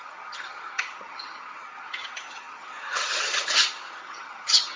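Eating an oyster from its half-shell. A few light clicks of a spoon against the shell come first, then a loud slurp, a little under a second long, about three seconds in as the oyster is sucked off the shell, and a short loud mouth noise near the end.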